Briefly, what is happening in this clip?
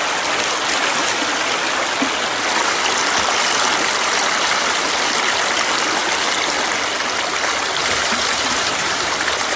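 Shallow river water pouring off a tarpaulin slide and splashing into a plastic crate, a steady, loud rush.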